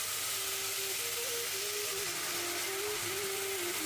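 Boiled black chickpeas and their cooking water sizzling hard in hot oil tempered with cumin and coriander in a steel pot: a loud, steady hiss of steam as the liquid hits the hot oil.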